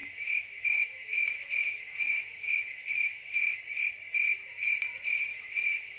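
Cricket chirping: an even run of short, high-pitched chirps, about two and a half a second, the classic awkward-silence cricket sound.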